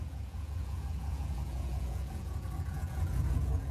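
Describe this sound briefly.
Engines of lowered pickup trucks running as the trucks cruise slowly past, a steady low-pitched sound.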